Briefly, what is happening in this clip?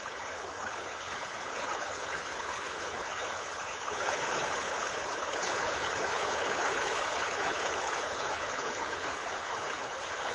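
Floodwater near peak flow rushing steadily over and past a submerged low-level bridge.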